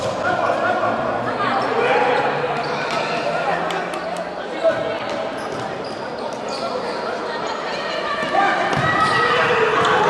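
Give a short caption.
Futsal being played in a reverberant gym: players and spectators shouting indistinctly, with short knocks of the ball being kicked and bouncing on the hard court.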